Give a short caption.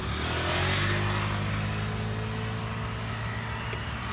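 Street traffic.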